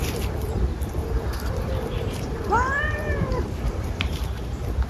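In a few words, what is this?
cat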